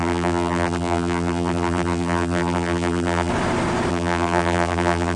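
MARC commuter train's diesel locomotive running close by at very low speed, a steady loud engine hum with a few steady tones.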